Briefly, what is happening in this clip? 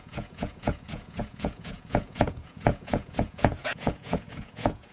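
Chef's knife mincing an onion on a cutting board.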